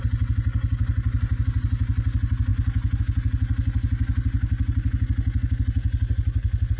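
A small engine running steadily at idle, with a rapid, even low putter.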